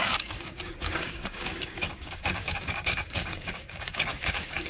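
A whole palometa slaps down onto the cutting board as it is flipped over, a single sharp knock, then faint, uneven scratching as a dull knife scores through the fish's skin along the outline of the fillet.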